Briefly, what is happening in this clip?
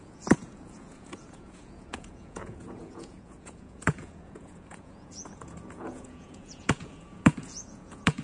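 A basketball being dribbled on a hard outdoor court.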